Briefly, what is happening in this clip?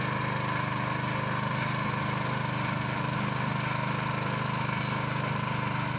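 Small Honda petrol engine of a rail drilling machine running steadily, driving the drill as it bores through the steel rail.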